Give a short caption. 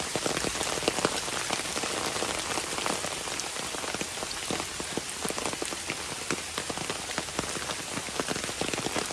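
Heavy rain falling steadily, a dense patter of individual drops hitting the surfaces around.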